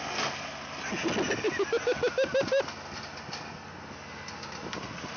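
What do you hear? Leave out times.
Kubota riding mower running, its deck blades chewing through a bush and throwing debris.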